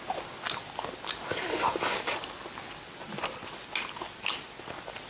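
Close-up mouth sounds of a person biting and chewing crunchy raw food, with a few short sharp crunches scattered through, the clearest ones near the end.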